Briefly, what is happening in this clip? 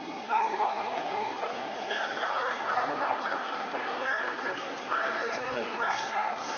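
Dogs yapping and whining again and again, each cry a short held high note, over a constant hubbub of crowd chatter in a large hall.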